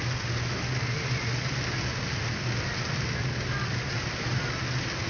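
Heavy rain pelting the roof and windshield of a moving car, heard from inside the cabin over a steady low drone of the engine and tyres on the wet road.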